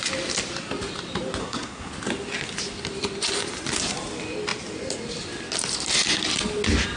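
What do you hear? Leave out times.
Plastic wrappers of Bowman Chrome baseball card packs being torn and crinkled, with the cards handled and tapped together.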